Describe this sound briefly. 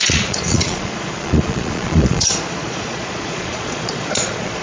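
Metal spoon scraping and clinking against a stainless-steel bowl while spooning out mashed pomelo.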